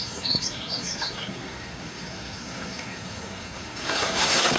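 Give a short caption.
Small songbird twittering.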